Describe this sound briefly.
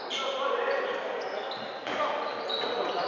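Handball bouncing on a hardwood sports-hall floor and sneakers squeaking as players run, with shouts echoing in the hall.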